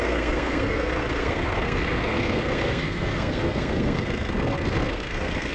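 2024 Kawasaki KLX300's single-cylinder engine running steadily under load on a rocky uphill climb, with heavy wind rumble on the helmet-mounted microphone.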